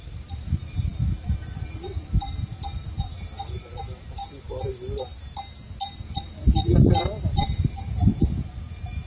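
Metal livestock bells clinking faintly and irregularly, several strikes a second, each with a short ringing tone, over a low rumble. A brief, louder low sound comes about six and a half seconds in.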